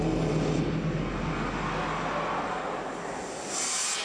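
A dance track ending on a low, sustained rumble that fades out, while audience applause and cheering rise in its place, with a sharp burst of cheering near the end.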